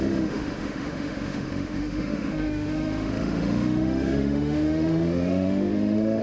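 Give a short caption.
Motorcycle engine heard from on board.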